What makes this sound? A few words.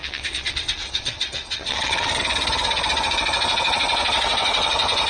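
model steam locomotive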